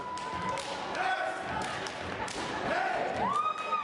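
Steppers stomping their feet and slapping their hands and bodies in a step routine on a wooden stage, a run of sharp thuds and smacks. Audience whoops and shouts ride over the beats.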